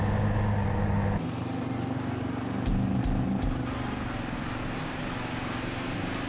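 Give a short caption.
Yamaha Raptor 700R ATV's single-cylinder engine running while riding.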